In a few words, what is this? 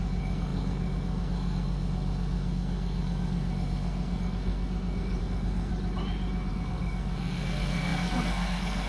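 wheel loader engine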